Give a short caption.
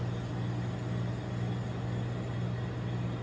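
Steady low hum of a rolled-ice-cream machine's refrigerated cold plate, its compressor running.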